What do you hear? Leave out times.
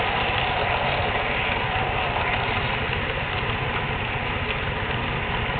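HO scale model train running past: the locomotive and its empty coal hopper cars rolling on the track with a steady mechanical running sound.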